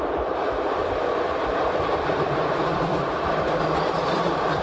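Passenger train running along the track, heard from an open carriage window: a steady rush of wheels on rail and passing air, with scattered low knocks and a low hum coming in about one and a half seconds in.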